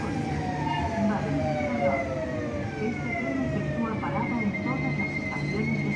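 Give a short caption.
Renfe Civia class 464 electric multiple unit slowing to a stop at the platform.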